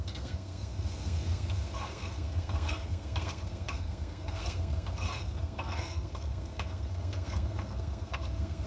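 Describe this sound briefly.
Ground spice paste and shallots sizzling as they fry in hot oil in a wok, stirred and scraped with a metal spatula.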